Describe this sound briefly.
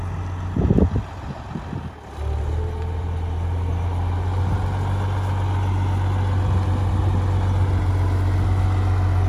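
Diesel tractor with a front loader running as it drives across the field.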